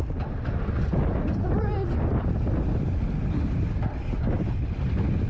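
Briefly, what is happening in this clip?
Wind buffeting the camera microphone over the rumble of mountain bike tyres on a dirt trail at speed, with scattered knocks and rattles from the bike.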